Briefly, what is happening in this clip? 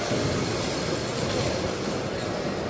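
Steady rushing background noise of a large sports hall, even in level, with no distinct events.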